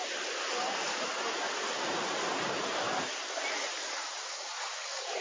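Small surf waves washing in shallow water, mixed with wind rushing over the microphone. The rush swells and eases, dips a little past the halfway point and swells again near the end.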